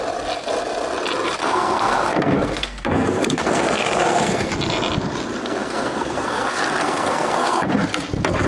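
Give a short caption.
Skateboard wheels rolling over rough asphalt, a continuous gritty rumble, with a few sharp knocks from the board scattered through.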